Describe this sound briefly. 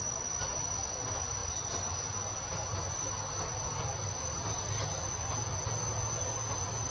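Insects holding a steady, high-pitched drone.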